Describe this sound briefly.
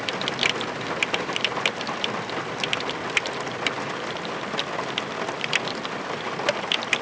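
Heavy rain falling steadily during a storm, with many sharp individual drop hits close to the microphone.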